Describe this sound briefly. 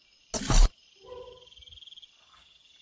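Crickets chirping steadily.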